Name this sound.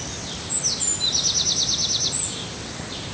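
songbird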